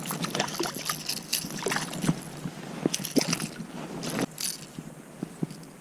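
Water splashing as a small perch is landed at the side of a float tube, then scattered light clicks and knocks as the fish and lure are handled, with one sharper click about four and a half seconds in.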